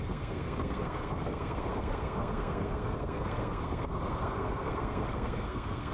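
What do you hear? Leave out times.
Steady wind rushing over the microphone of a fast-moving mountain bike, mixed with the rolling noise of a Trek Farley fat bike's tyres on a dirt trail.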